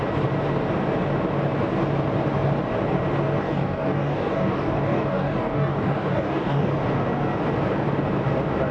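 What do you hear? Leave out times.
Steady jet aircraft noise: an even, unchanging rumble with a faint steady whine under it.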